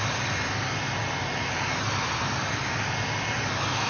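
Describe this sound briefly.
Hand-held hairdryer blowing steadily, its rush of air swelling and easing as it is swept back and forth over the seat, with a faint high whine. It is drying a freshly sprayed coat of leather lacquer between coats.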